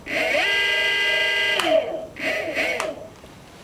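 Golden Motor BLT-650 brushless hub motor spinning up with no load on a 57-volt (15S) pack. It gives a rising electric whine that settles into a steady whine of many tones, cuts off suddenly, then comes back in a shorter, wavering burst.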